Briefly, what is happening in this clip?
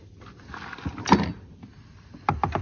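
Handling noise from fingers working small parts on an ATV carburetor while a rubber seal is pressed back onto the choke lever: irregular clicks, taps and short scrapes, with a few louder knocks spread through.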